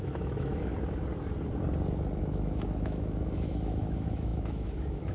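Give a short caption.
Steady low rumble of a ferry's engines.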